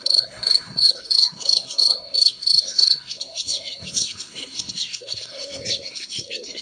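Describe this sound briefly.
Field cricket chirping.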